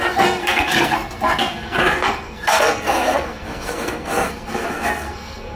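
Two pugs scuffling at play over a steel dog bowl on a tile floor: a run of irregular rasping, scraping noises that dies down about five and a half seconds in.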